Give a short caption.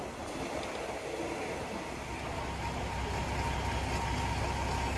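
Diesel passenger train running.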